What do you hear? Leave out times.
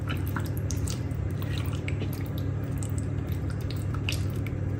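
Wet squishing and irregular sticky clicks as raw chicken pieces are turned through a thick marinade with a spatula in a glass baking dish, over a steady low hum.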